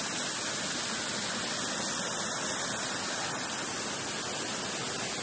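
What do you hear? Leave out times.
Small waterfall pouring down a rock face and splashing onto the rocks below, with the stream rushing among the stones: a steady rush of falling water.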